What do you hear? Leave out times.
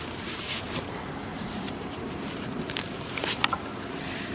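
Spade digging into grassy turf and soil.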